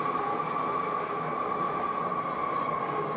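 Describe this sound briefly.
Madrid Metro train running through the station at speed: a steady rush and rumble.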